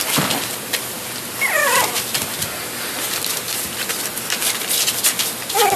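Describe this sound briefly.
Nearly four-week-old boxer puppies at play.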